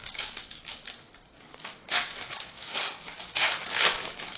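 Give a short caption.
Foil trading-card pack wrappers being torn open and crinkled, with the cards inside handled, in several faint bursts of rustling separated by short pauses.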